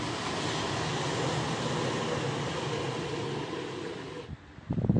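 Alstom Citadis Dualis tram-train passing, a steady rolling rumble and hiss that cuts off suddenly about four and a half seconds in. Gusts of wind buffet the microphone near the end.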